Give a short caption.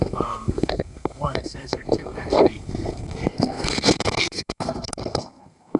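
Low, mumbled, half-whispered speech with scattered sharp clicks and light scrapes from hands handling a plastic oxygen-sensor wiring plug.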